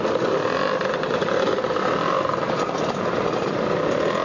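A procession of motor scooters, Lambrettas and Vespas, riding slowly past with their small engines running together in a steady mass of engine noise. The sound cuts off suddenly near the end.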